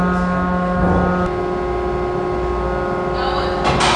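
Steady shipboard machinery hum in an anchor windlass room, made of several constant tones; one low tone drops out about one and a half seconds in. A short hissing, clattering burst comes just before the end.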